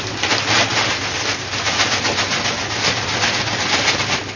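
Dry vermicelli pouring from a crinkling plastic packet into a steel plate, a continuous rustle of many small ticks.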